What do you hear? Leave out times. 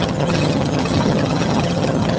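Floatplane engine and propeller running at low, steady taxiing power, heard from inside the cabin as a steady drone.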